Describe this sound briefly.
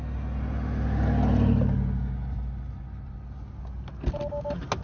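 Another motor vehicle draws close and moves off.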